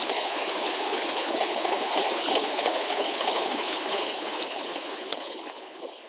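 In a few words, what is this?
desk thumping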